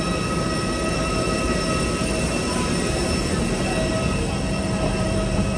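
Steady mechanical whine over a constant rush of air from a parked Airbus airliner's running systems, heard at the open cabin door. Several high tones hold steady throughout, and a lower hum joins about halfway through.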